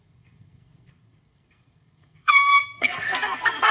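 A handheld canned air horn sounds once, a single short loud blast of about half a second, about two and a half seconds in. Voices and laughter break out straight after it.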